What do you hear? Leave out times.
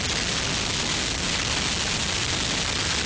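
Harsh noise recording: an unbroken wall of noise from deep rumble to high hiss, at a constant loud level, with no beat, tune or pauses.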